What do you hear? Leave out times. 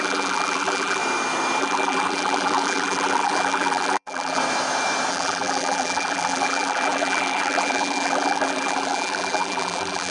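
Handheld air blower running steadily with a high whine, blowing cobwebs and dust out of the wire mesh of a poultry shed.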